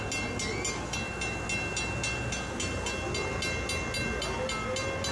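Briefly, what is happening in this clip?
Small park train running past on its track.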